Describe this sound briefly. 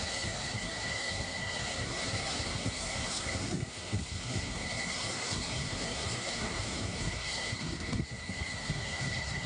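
Jet aircraft engines running on a carrier flight deck: a continuous loud roar with a steady high-pitched whine.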